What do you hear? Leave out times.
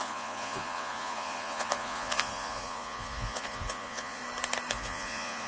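Coffee beans cracking in first crack inside a homemade hot-air drum roaster: irregular sharp pops, sometimes two or three close together, over the steady rush of the hot-air blower and a faint motor hum. First crack marks the beans reaching a light-to-medium roast.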